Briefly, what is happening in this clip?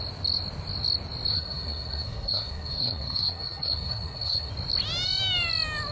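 Crickets chirping in a steady, evenly pulsing high trill.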